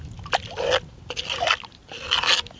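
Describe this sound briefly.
Wooden spoon stirring gravy granules into wine and stock in a Petromax FT4.5 cast iron Dutch oven, scraping and swishing in irregular bursts.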